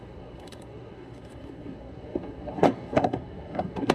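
A ring of keys jangling in the hand, then a run of sharp clicks and knocks, loudest about three to four seconds in, as a small hinged service-compartment door on the side of a van is swung shut and latched.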